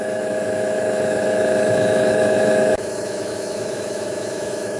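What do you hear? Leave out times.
Gravity-feed spray gun hissing steadily as compressed air atomizes finish onto the wood.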